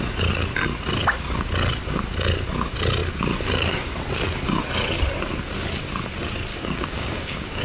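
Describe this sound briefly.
Tabby kitten purring softly and steadily, a contented low rumble, with faint scattered clicks now and then.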